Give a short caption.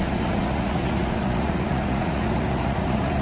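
Fire engine running steadily at the fire ground: an even, unbroken engine drone.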